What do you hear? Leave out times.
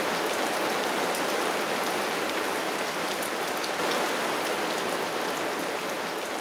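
Heavy rain falling steadily, a dense hiss with the patter of single drops.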